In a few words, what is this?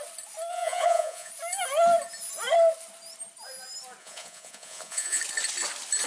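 dog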